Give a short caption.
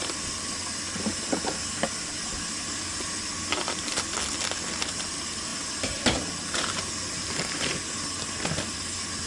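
Food sizzling steadily in a frying pan, with a few light clicks of a utensil against the pan.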